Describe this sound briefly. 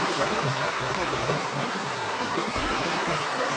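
Steady rush of a shallow river current rippling close by, an even wash of moving water.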